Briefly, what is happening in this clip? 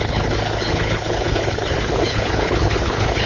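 Steady low hum of a distant motor over an even rumbling background.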